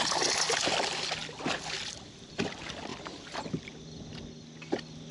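A hooked bass splashing in the water as it is scooped up in a landing net, then three sharp knocks as the net and its handle come aboard against the boat.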